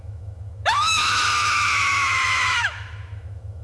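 A woman's long, high-pitched scream, about two seconds, rising sharply at the start and sliding slowly down before it breaks off, over a steady low hum in the anime soundtrack.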